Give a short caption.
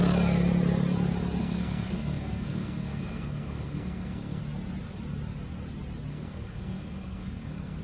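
Motor vehicles going past.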